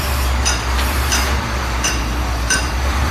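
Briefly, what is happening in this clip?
Heavy diesel engine idling with a steady low hum.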